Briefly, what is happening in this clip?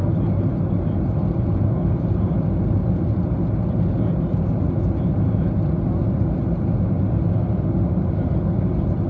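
Steady low roar inside the cabin of a WestJet Boeing 737 in flight: engine and airflow noise heard from a window seat.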